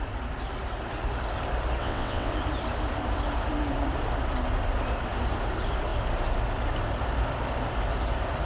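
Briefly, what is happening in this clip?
Outdoor ambience: a steady rushing background noise with small birds chirping.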